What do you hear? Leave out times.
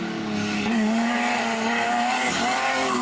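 Rally cars driven hard through tarmac bends, engines revving up and down through gear changes.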